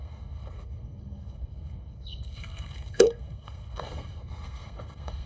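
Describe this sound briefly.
Hands mixing flour and water in a plastic bowl to start bread dough.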